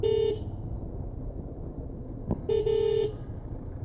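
A vehicle horn sounds twice on one steady pitch: a short toot, then a longer blast about two and a half seconds later, over the steady rumble of a motorcycle riding along the road.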